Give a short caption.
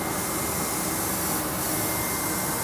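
Airbrush spraying gloss black lacquer as a light dust coat: a steady hiss of compressed air and paint mist.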